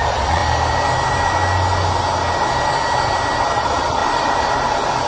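Heat gun running steadily, blowing air with a faint constant high whine. It is played over freshly poured epoxy resin to pop air bubbles.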